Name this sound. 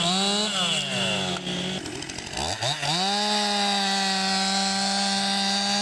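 chainsaw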